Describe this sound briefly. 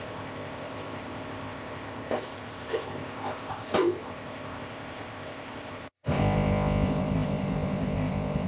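A steady low mechanical drone with a few knocks and rustles as a heavy tarp is handled on a flatbed trailer.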